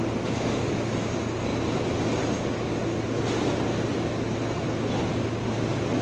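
Inside an R143 subway car in motion: steady wheel-and-rail rumble with a constant low hum.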